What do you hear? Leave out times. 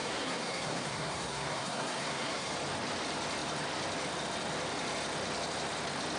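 Small single-cylinder air-cooled engine, home-built for a bicycle, running steadily on a bench stand after being hand-started. Its carburettor jets and mixture screws are not yet set.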